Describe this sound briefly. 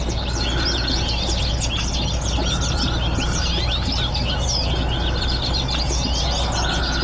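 A flock of common redpolls and American goldfinches calling together, many overlapping high twittering chirps without a break.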